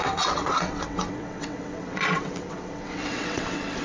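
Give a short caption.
Small plastic and metal parts of a popcorn popper's base clicking and knocking as they are handled and set in place.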